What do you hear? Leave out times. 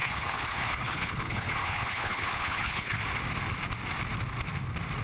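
Skydiving freefall wind rushing hard over a helmet camera's microphone.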